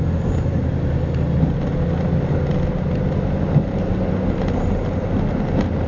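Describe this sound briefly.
Diesel railcar running steadily at speed, heard from inside the passenger cabin: a low engine drone under wheel-on-rail rumble, with occasional sharp clicks from the track.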